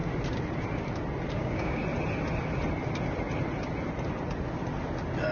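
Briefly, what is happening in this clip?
Steady rumble and rushing wind and road noise heard from inside a car driving at speed through a sandstorm.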